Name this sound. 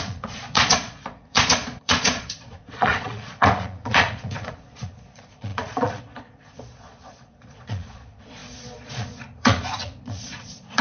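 nail gun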